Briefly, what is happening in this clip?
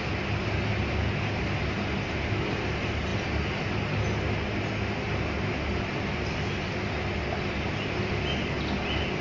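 Steady outdoor background noise of a forest.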